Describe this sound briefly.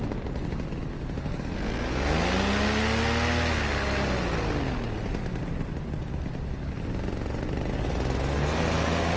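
Paramotor two-stroke engine and propeller running in flight, with a rush of air past the microphone.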